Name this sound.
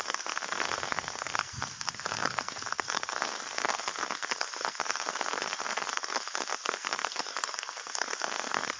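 rain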